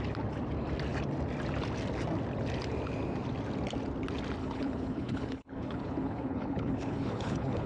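Steady wind rushing on the microphone, with a few faint clicks and rustles of handling. The sound drops out for an instant a little past halfway.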